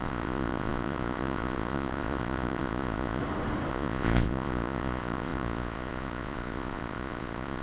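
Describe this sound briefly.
Lotus Elise's mid-mounted four-cylinder engine and tyre noise heard from inside the cabin while cruising, a steady engine note over road rumble.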